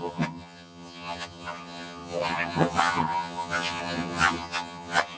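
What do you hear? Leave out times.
Dry soil clods crushed and crumbled by hand, with irregular crunching crackles and loose dirt pattering down as it falls.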